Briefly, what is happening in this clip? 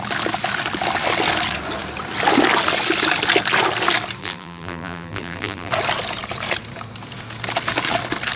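Hands crumbling sand-cement chunks into a bucket of water.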